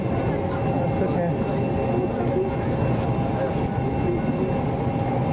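Steady airliner cabin drone, a dense even rush with a couple of constant humming tones running under it, with indistinct voices murmuring over it.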